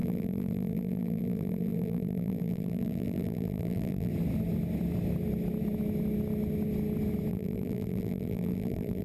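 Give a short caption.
Motorcycle engine at highway speed.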